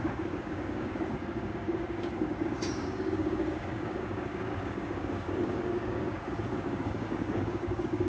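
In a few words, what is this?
crane engine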